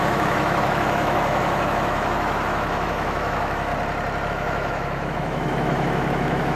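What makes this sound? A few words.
lawn mower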